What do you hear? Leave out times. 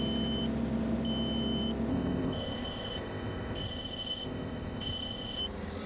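A Hyundai hydraulic excavator's diesel engine runs steadily, with a machine warning beeper sounding short, evenly spaced high beeps.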